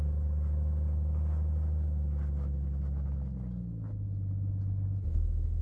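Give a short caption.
Jeep Cherokee XJ rock crawler's engine running with a low, steady rumble as it crawls up a rock ledge.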